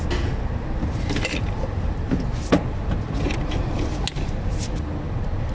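Hand tools clicking and clinking against metal engine parts during alternator removal: scattered short clicks, one sharper near the middle, over a steady low rumble.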